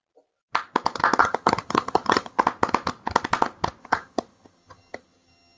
This is a short section of a very small group of people clapping, either to suggest a very small group being polite, or an awkward and uncomfortably small reaction from a larger crowd. Recorded on Blue Snowball for The Super Legit Podcast, from layering a variety of self-recorded small bursts of slow applause.